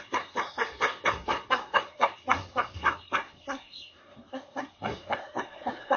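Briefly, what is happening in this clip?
A flock of hens and young chickens clucking while they feed.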